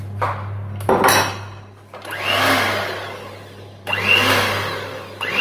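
Electric hand mixer beating powdered sugar, cheese and cream in a stainless steel bowl, run in three short bursts, each starting abruptly and winding down. A loud knock comes about half a second in, just before the first burst.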